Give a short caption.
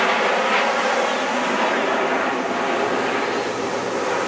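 Jet engine noise from the Red Arrows' formation of nine BAE Hawk T1 jets passing overhead.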